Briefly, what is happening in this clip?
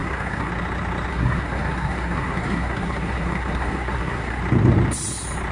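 Volvo FH12 dump truck's 12-litre six-cylinder diesel running steadily while its hydraulics tip the body up, with three short hisses of compressed air along the way.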